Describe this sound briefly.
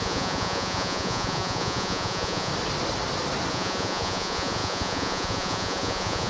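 Steady rushing noise, unchanging throughout, with most of its energy in a high hiss.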